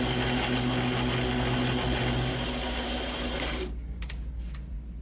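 Manual milling machine taking a finish pass on a metal part: the spindle motor hums steadily under the noise of the cutter, then the sound dies away about three to four seconds in.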